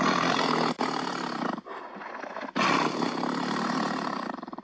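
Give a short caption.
A big cat roaring outside a tent at night.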